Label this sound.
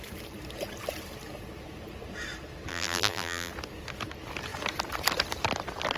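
fish splashing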